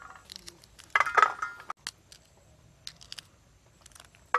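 Shelled green peas dropping into a steel plate, making ringing metallic clinks: the loudest about a second in and another near the end, with faint snaps of pea pods being split open in between.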